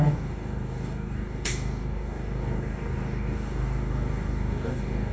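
Steady low hum of room air conditioning running, with a single sharp click about one and a half seconds in.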